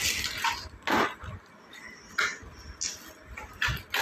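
A few sharp clicks and knocks from plastic-wrapped firecracker packets being handled, the loudest knock about a second in.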